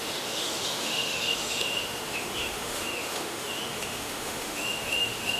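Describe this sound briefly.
A songbird singing the same short phrase of hooked, chirping notes over and over, above a steady rush of running water.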